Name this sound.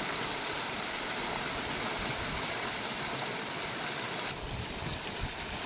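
floodwater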